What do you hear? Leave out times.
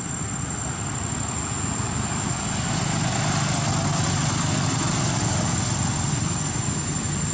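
Outdoor background noise.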